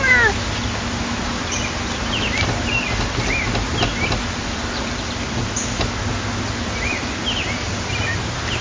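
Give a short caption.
Domestic cat with its prey making faint, short meow-like calls.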